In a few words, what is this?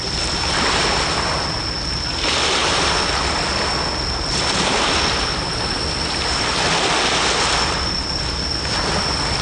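waves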